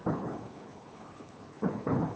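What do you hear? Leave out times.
Distant aerial firework shells bursting: about seven muffled booms, some close together in pairs, each trailing off in an echo.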